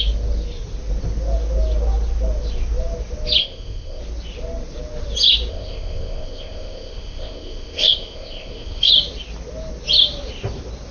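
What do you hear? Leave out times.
Small songbirds chirping repeatedly outdoors.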